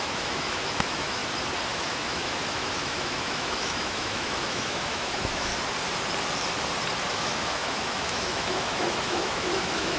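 Steady rush of a small rocky forest stream flowing, with faint high chirps now and then and a single sharp click about half a second in.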